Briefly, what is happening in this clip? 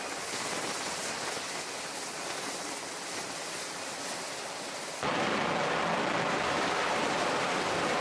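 F/A-18 Super Hornet jet engines running on an aircraft carrier's flight deck, heard as steady jet noise.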